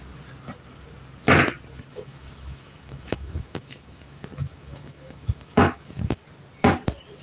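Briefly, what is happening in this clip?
Thick slime being squeezed and kneaded by hand in a bowl, giving sharp, sticky pops and clicks at irregular intervals, about seven in all.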